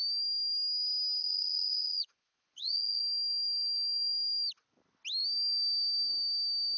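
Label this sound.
whistle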